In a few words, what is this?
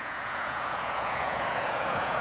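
jet engine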